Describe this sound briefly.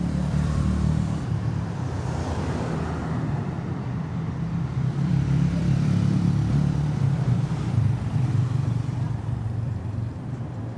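Road traffic on a city street, with cars, motorcycles and a truck driving past.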